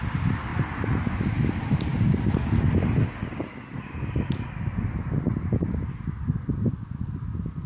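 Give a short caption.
Wind gusting on the microphone: an uneven low rumble that swells and dies away several times.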